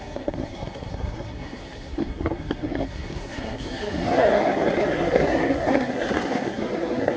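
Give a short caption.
Wind rushing over the camera's microphone during a downhill ski run, swelling and easing with speed, over the hiss of skis sliding on the snow.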